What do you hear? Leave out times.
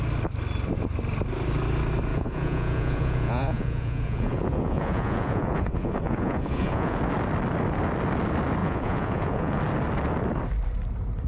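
Motorcycle engine running steadily while riding, with road and wind noise over the camera microphone.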